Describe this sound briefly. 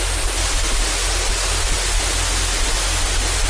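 Loud, steady static-like hiss with a low hum underneath, unchanging throughout, with no distinct sounds standing out above it.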